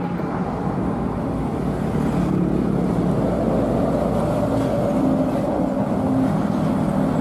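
Road traffic: the diesel engine of an Isuzu tanker truck running steadily as it drives toward and close by, along with passing cars and motorbikes. The sound cuts off abruptly near the end.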